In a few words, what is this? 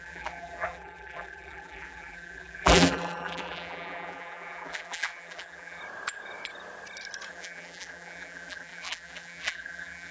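rifle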